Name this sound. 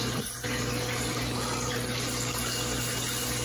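blowing air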